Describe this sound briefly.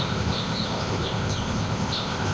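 Brass choir of trombones, horns and tuba playing a slow chorale from high on a church tower, heard from far off.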